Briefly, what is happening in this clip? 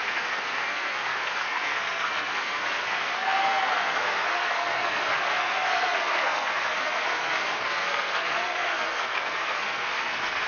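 Audience applauding steadily at length.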